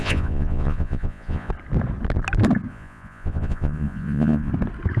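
Muffled sloshing and gurgling of shallow sea water heard from a camera held just under the surface, with a splash as it goes in at the start and many clicks and knocks from handling. A loud, uneven low rumble that surges and falls.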